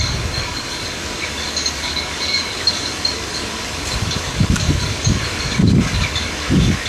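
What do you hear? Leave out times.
Gusts of wind buffeting the microphone in low rumbling bursts.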